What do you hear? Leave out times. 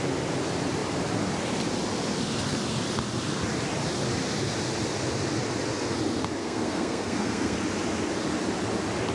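Steady rush of river water and a small waterfall pouring over rocks.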